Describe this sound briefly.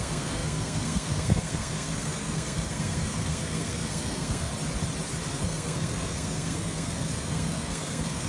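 Steady drone of bulk ship-loading machinery with a low hum, mixed with the rushing hiss of granular fertilizer pouring from the loading spout into the cargo hold. A few short knocks stand out.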